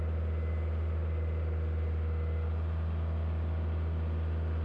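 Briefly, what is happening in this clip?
Kioti DK40se HST tractor's diesel engine running steadily under way with its log grapple.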